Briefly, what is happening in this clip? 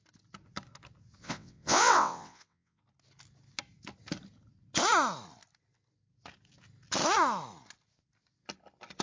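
Impact wrench loosening a wheel's lug nuts.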